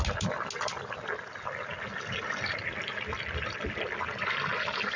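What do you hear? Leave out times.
Chicken curry boiling hard in a wok after the water has gone in: a dense bubbling and spitting.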